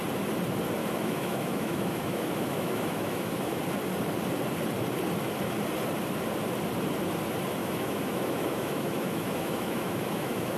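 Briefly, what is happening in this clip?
Steady rush of creek water tumbling over rocky rapids below a waterfall.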